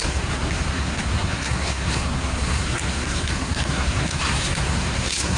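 Close-up mouth sounds of eating fried fish: soft, scattered crunches and wet clicks of chewing, with a louder crunchy bite about five seconds in.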